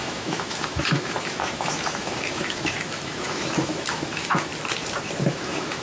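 Newborn puppies suckling from their mother: faint, irregular smacking and clicking sounds.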